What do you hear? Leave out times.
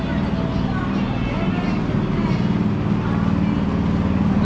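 Busy market ambience.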